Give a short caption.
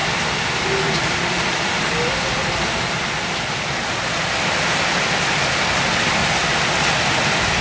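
Steady rain falling on leaves, an even hiss with drips.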